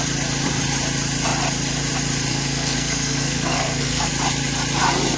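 Pressure washer spraying a jet of water onto an aluminium intake manifold to rinse off oven cleaner: a steady hiss of spray over the steady hum of the washer's small engine, changing slightly near the end.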